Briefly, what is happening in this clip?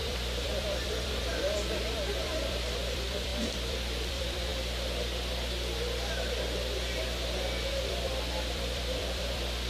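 Background murmur of voices in a pool hall over a steady low hum, with a few faint clicks of pool balls from other tables.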